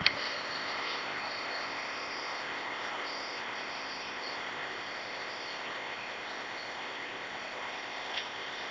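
Night insects calling: a steady high-pitched trill together with a higher chirring that pulses about three times a second, over a faint hiss. A single sharp click comes just after the start.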